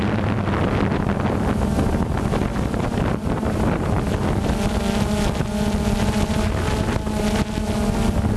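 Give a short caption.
Multirotor camera drone's electric motors and propellers, heard close from its own onboard camera.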